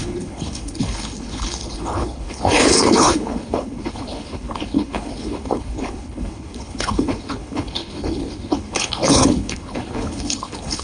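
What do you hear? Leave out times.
Close-up eating sounds of someone eating rice and chicken curry by hand.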